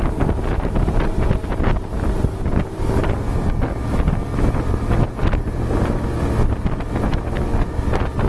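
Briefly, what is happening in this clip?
Mercury Optimax 150 two-stroke V6 outboard running at a steady cruising speed with the boat under way.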